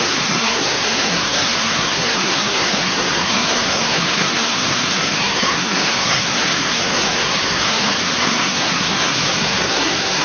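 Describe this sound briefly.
A steady, even hiss of noise with no distinct sounds standing out of it.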